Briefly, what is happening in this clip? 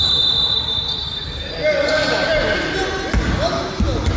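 Basketball bouncing on a wooden gym floor during a youth game, with voices calling out in the echoing hall.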